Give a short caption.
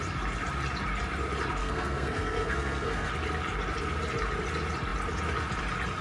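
Bathroom sink tap running in a steady rush of water.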